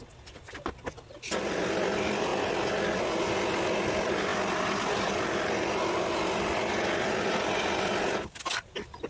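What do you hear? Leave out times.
A small metal tool scraping and clicking against a wired wooden beehive frame and its old comb, with irregular sharp taps.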